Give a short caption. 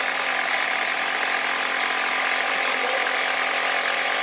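Stanley FatMax 700-amp jump starter's built-in 120 PSI air compressor running steadily, pumping air through a hose into a car tire that reads about 30 PSI.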